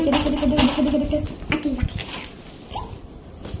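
A young girl's voice held on a drawn-out sound, then fading, over short scrapes and knocks of hands and a tool on a cardboard parcel.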